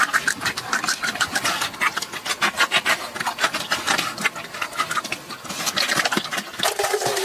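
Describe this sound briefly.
Pigs eating wet mash from a metal bowl: a fast, continuous run of wet chewing and slurping, in stretches with short pauses.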